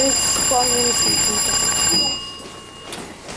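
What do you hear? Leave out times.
Electric round-timer bell of a boxing gym ringing steadily.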